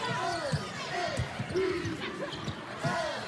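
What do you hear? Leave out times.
Basketball dribbled on a hardwood court, a series of short bounces, in a large arena hall with voices around it.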